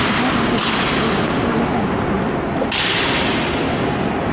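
Honor guard rifle drill: three sharp claps as rifles are handled and struck in unison, the first the loudest, each ringing out in the echo of a stone hall.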